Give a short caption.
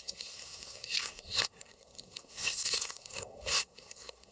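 Glossy slime being squeezed and kneaded by hand: sticky crackling and squelching, broken by several sharp pops as trapped air bubbles burst.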